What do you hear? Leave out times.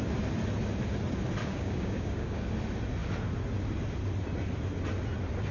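Loaded garbage container cars of a freight train rolling past close by: steady, mostly low-pitched noise of steel wheels on the rails.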